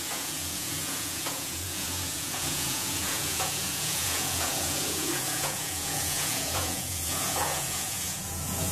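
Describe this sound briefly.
Drywall texture hopper gun spraying texture mud with compressed air.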